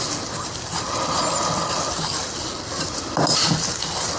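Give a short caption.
Steel socket-head cap screws and an L-shaped hex key clicking and tapping against a collet chuck's steel backplate as the bolts are set and turned in by hand. The clicks come irregularly.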